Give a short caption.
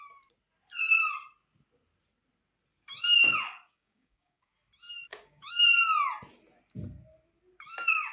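Kitten meowing repeatedly.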